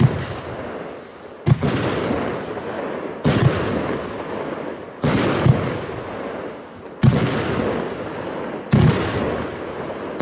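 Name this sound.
firework battery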